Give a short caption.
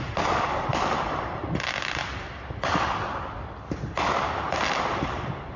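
Aerial fireworks going off in a rapid string of sharp bangs with crackling, a few deeper booms among them.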